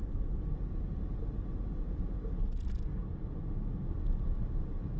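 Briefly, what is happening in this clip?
Car interior road noise: a steady low hum.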